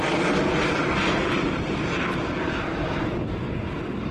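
Boeing 737-800's twin CFM56-7B turbofan engines at climb thrust as the airliner climbs away. A steady, broad jet-engine noise that slowly fades and loses its higher frequencies as it recedes.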